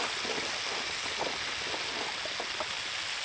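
Live crabs sizzling in a hot wok over a wood fire: a steady high hiss with scattered small crackles and pops.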